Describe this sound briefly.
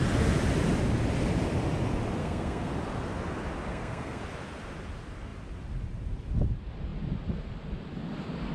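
Surf breaking and washing up a sandy beach, mixed with wind rumbling on the microphone.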